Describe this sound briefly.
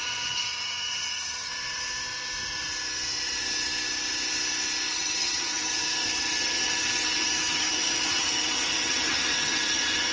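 Radio-controlled scale Schweizer 300 model helicopter hovering, its motor and rotor giving a steady whine.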